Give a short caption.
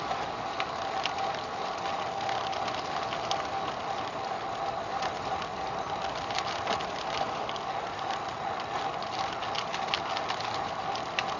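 Road bike riding over rough asphalt: steady tyre rolling and wind noise, with many short clicks and rattles as the wheels hit bumps.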